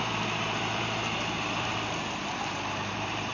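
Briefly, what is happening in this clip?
Diesel farm tractor engines running steadily.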